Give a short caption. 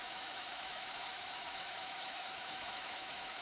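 Small milling machine running with a broken centre drill in the spindle, cutting a 60-degree angled seat into a magneto cam ring: a loud steady whine.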